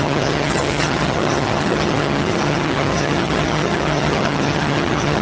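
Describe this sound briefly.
Steady rushing outdoor noise: wind buffeting the microphone over the distant wash of ocean surf.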